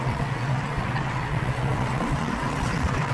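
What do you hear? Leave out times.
A motor vehicle's engine running steadily with a low hum.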